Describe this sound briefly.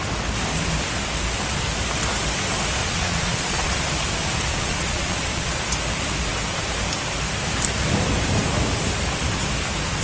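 Heavy thunderstorm rain falling steadily, with low rumbles of thunder underneath.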